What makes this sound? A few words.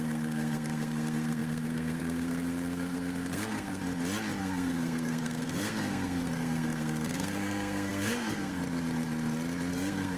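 snowmobile engine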